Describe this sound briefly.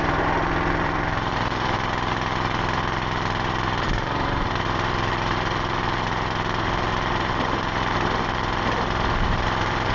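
Pressure washer running steadily while it sprays the boat hull: a constant motor note under the hiss of the high-pressure water jet.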